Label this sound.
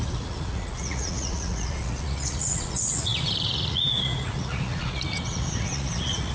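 songbird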